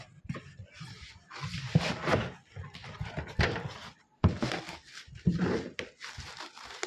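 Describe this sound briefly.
A cardboard carton wrapped in clear plastic tape being handled and torn open: irregular rustling and crackling of cardboard and plastic, with several sharp knocks.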